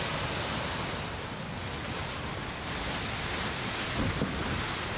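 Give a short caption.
Heavy Pacific surf breaking against basalt rocks.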